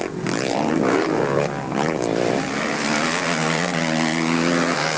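Motocross racing motorcycles on the track, their engines revving up and down in the first half, then holding a steadier note.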